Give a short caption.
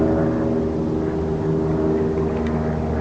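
A steady motor hum that holds one constant pitch throughout.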